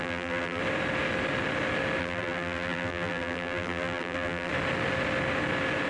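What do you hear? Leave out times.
Harsh noise wall.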